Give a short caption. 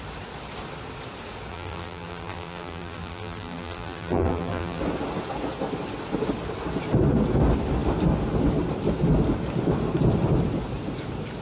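Heavy rain falling steadily.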